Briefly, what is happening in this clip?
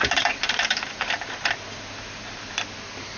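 Irregular clicks, knocks and rattles as a cash drawer and its plastic till insert are handled, with keys jangling at the drawer's lock.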